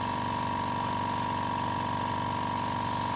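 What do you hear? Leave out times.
Compressed-air spray gun spraying clear coat onto a bike frame.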